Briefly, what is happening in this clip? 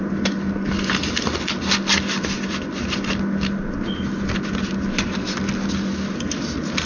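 Paper banknotes rustling and flicking as they are counted and handled along with a ring-binder cash wallet and its envelopes.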